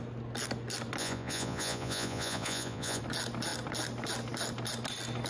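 Socket ratchet clicking in a steady run as it is swung back and forth to loosen the front wheel's axle nut, starting about half a second in.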